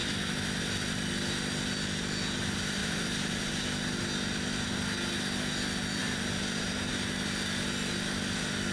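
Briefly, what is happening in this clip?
Two air-resistance rowing machines in use, their fan flywheels making a steady whirring whoosh.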